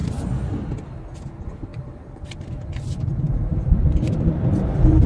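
Low, steady road and engine rumble inside a moving car's cabin, with a few faint clicks and a brief thump near the end.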